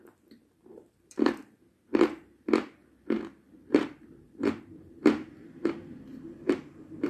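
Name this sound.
chewing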